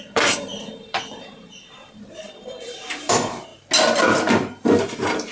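Kitchen dishes and utensils being handled: a few separate knocks and clinks, then a quick cluster of clatter about three and a half seconds in.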